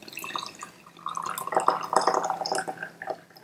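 Hot water being poured from a kettle into a small ceramic kyusu teapot over loose sencha leaves: a faint, splashing trickle that grows a little about half a second in and stops shortly before the end.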